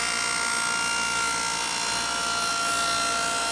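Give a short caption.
Table saw running with a steady whine, cutting dados across a stack of plywood strips held in a crosscut sled.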